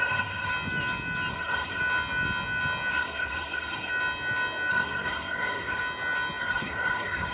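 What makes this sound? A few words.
crossing bell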